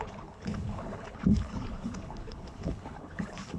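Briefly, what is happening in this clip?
Canoe paddles working forward strokes.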